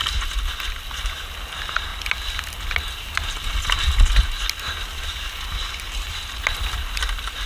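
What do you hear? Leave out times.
Mountain bike descending a rough race trail at speed: a steady rush of wind and tyre noise, with many irregular sharp knocks and rattles as the bike hits bumps and rocks. A low rumble of wind buffets the action camera's microphone throughout.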